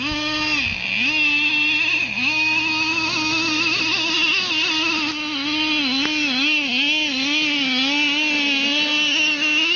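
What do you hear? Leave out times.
A Traxxas T-Maxx RC monster truck's small nitro glow engine runs with a high whine, revving up and down in repeated throttle bursts.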